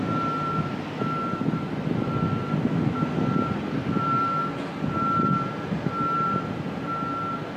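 Backup (reversing) warning alarm on construction equipment beeping a steady single tone, about one half-second beep each second, over a constant low rumble of machinery.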